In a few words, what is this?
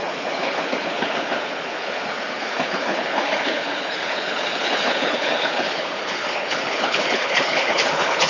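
steam train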